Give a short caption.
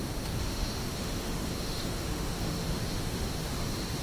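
An insect chirping in a steady, evenly repeating pulse over a constant outdoor hiss and low rumble, with a few faint scattered ticks.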